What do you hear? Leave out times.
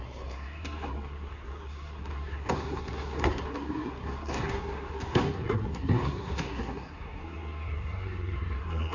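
Automated side-loader garbage truck running while its hydraulic arm lifts a wheeled cart and tips it into the hopper, with a whine that rises and falls and several sharp bangs of the cart against the arm and body.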